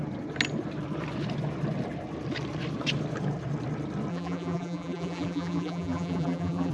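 Steady low rumble and wash of a small fishing boat at rest on the water, its motor running at idle and water against the hull, with a few light clicks.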